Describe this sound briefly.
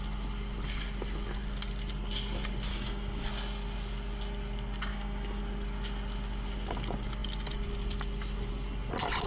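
Steady low hum of a fishing boat's engine under scattered light knocks from fish being handled on a wooden sorting board.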